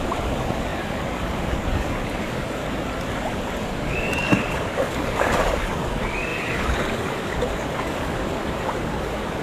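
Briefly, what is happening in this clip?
Steady hiss of falling rain on a car.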